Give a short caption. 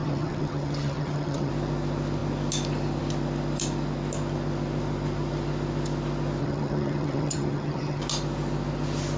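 A steady mechanical hum with a few light clicks and taps from fabric pieces being handled at a sewing machine.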